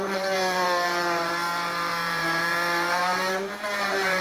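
Small handheld power tool motor running steadily with a whining pitch, working through one of the fasteners on a metal motorcycle seat pan; the pitch sags briefly under load near the end.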